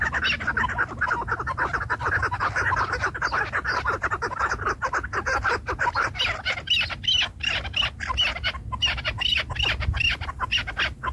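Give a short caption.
Chukar partridges calling.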